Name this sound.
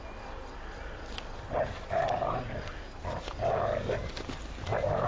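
dog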